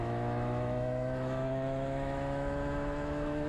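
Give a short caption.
Yamaha FZ6 Fazer 600's inline-four engine, fitted with a straight pipe, accelerating in one long pull under load.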